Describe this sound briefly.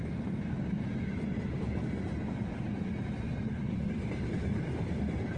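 A 3ES5K 'Ermak' electric freight locomotive approaches and passes.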